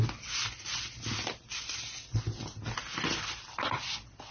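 Sheets of patterned designer paper handled and slid over one another: a string of short, faint papery rustles, the sharpest just after the start and again near the end.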